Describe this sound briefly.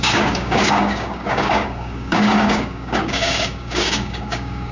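Tracked excavator's diesel engine running under load while its bucket crushes and tears apart an old crawler bulldozer: repeated metal crunches, clanks and scraping over the steady engine.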